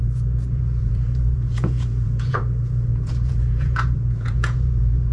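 Light, scattered clicks and taps of AR-15 parts being handled while the barrel nut is fitted to the upper receiver, over a steady low hum.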